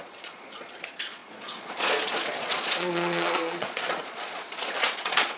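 Soft rustling and scuffling as two Jack Russell terriers jump and paw at a person on a leather couch, with a short hummed voice note about two and a half seconds in.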